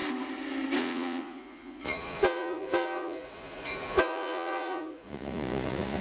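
A steam locomotive's chime whistle sounds a steady chord, then a diesel locomotive's air horn gives several blasts, the last one longer. Near the end the horn gives way to the heavy rumble of a diesel freight locomotive passing close by.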